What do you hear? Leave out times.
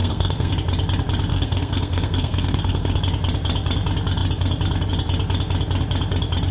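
Harley-Davidson Sportster Iron 883's V-twin idling steadily through a Cobra Speedster Short exhaust, its idle lowered to 800 rpm by a Vance & Hines Fuelpak FP3 tune.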